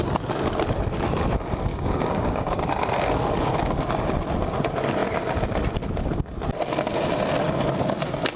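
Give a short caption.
Skateboard wheels rolling on concrete, with sharp clacks of the board popping and landing during tricks. The sound breaks off abruptly a few times as one take cuts to the next.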